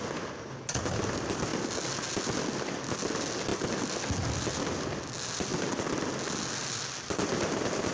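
Aerial fireworks barrage: shells bursting one after another with dense, continuous crackling. A fresh loud volley hits about half a second in and another near the end.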